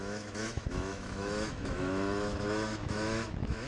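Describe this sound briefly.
Dirt bike engines revving hard and accelerating through corners, the pitch rising and falling with throttle and gear changes. The sound switches abruptly between different bikes several times.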